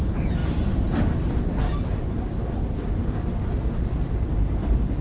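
Steady low rumble of a moving escalator, picked up close to its handrail.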